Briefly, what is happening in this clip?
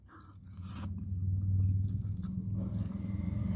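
A person slurping spicy instant noodles and chewing them, with many wet mouth clicks and lip smacks and a few louder slurps.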